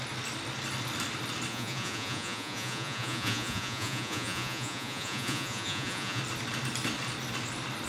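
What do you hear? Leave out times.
Laser-cut acrylic planetarium mechanism running steadily: a low hum under a faint, even whirr, with scattered light ticks from the fine acrylic gear teeth.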